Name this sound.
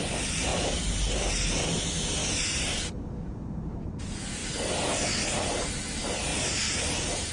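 airbrush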